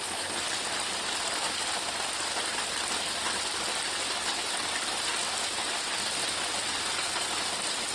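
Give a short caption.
Steady rain falling on grass and trees, an even hiss with no breaks.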